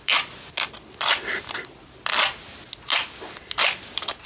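A match struck repeatedly against a striking surface: about six short scratchy scrapes, each well under a second, with gaps between them.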